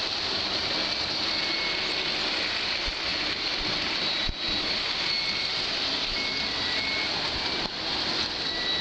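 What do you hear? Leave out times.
Lionel O-gauge toy trains running on three-rail tinplate track: a steady whirring rattle of motors and wheels.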